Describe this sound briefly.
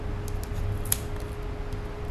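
Fingernails picking at and peeling the clear protective plastic film on a wireless earbud charging case: scattered small scratches and crinkly clicks, over a faint steady hum.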